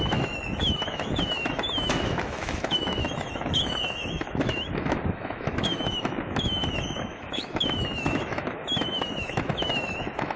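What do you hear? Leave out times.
Fireworks and firecrackers going off in a constant barrage of bangs and crackles. Short high whistles that slide down in pitch recur many times through it.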